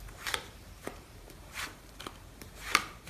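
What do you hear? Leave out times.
Tarot cards being dealt one at a time and laid face down on a tabletop, with the deck handled between deals: irregular light snaps and taps.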